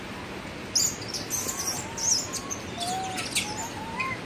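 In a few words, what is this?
animal calls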